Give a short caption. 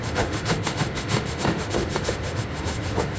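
A flat-bladed scraper dragged in short, irregular strokes over the back of a plastic door moulding, scraping off old sealer.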